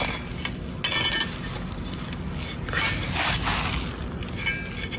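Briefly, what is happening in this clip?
Metal hand trowel scraping and scooping soil, clinking now and then against the concrete curb, in irregular scrapes and knocks.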